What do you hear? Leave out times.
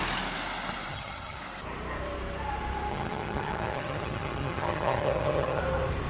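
Light road traffic on a near-empty street: a car driving past.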